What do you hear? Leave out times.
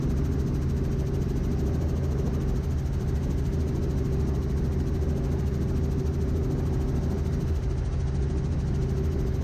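Robinson R44 helicopter in cruising flight, heard from inside the cabin: a loud, steady drone of rotors and engine.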